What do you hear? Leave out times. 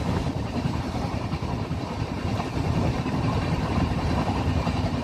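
Express train running along the track.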